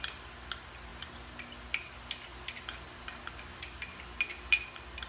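Metal spoon tapping and scraping chopped garlic out of a small glass bowl into a stainless steel pot: a run of sharp, irregular clinks, about two or three a second.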